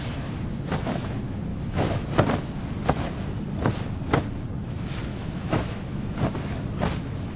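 Bedding rustling as a duvet is shifted and pulled over a person lying in bed: about a dozen short, irregular soft swishes over a low steady hum.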